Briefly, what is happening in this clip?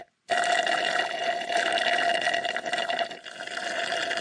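Steady hiss of falling rain.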